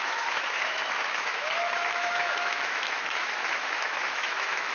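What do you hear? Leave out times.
Audience and choir applauding steadily, a dense wash of clapping, with scattered cheers over it.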